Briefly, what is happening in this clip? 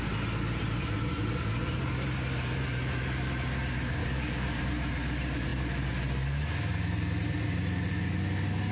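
Twin-turbo LS-based V8, a sleeved 5.3 truck engine, running at a steady idle on the dyno.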